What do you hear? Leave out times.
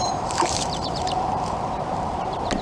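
Water sloshing and small splashes around a kayak with scattered light clicks and knocks as a small hooked fish is lifted out of the river on the rod.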